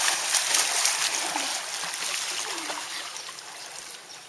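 Splashing of two children swimming freestyle in a pool, kicking and stroking hard, with many sharp splashes at first that die down steadily toward the end as they reach the wall.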